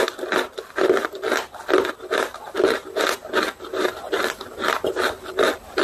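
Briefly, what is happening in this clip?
Dry, crisp crunching and chewing of half-roasted and fully roasted nakumat, a baked edible clay, bitten in one go close to the microphone.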